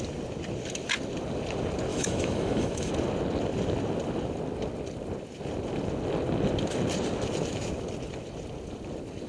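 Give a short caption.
Mountain bike riding on singletrack, heard from a helmet-mounted camera: a steady rushing noise of tyres rolling on dirt and wind on the microphone.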